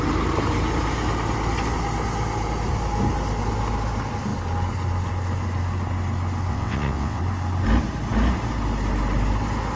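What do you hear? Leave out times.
AM General M35A2C 2½-ton 6x6 military truck's multifuel diesel engine running at low speed as the truck drives slowly, a steady low drone, with a few sharp knocks.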